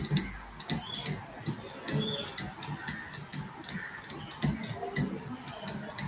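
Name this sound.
stylus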